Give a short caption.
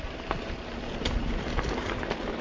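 Mountain bike ridden along a dirt trail: steady tyre and drivetrain noise with scattered clicks and knocks as the bike rattles over the ground.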